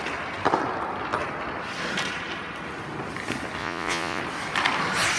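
Ice hockey goalie's skate blades scraping across the ice as he pushes around the crease, with a few short, sharp knocks as his pads and stick hit the ice.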